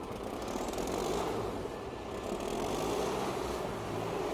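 Engine of a wheeled armored military vehicle running, smoking heavily from the engine deck; it swells louder about a second in and again around three seconds.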